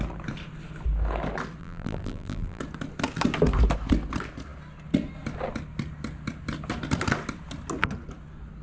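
Paintball markers firing: irregular sharp pops, quick strings of them in places, with a few low thumps about half a second in and about three and a half seconds in.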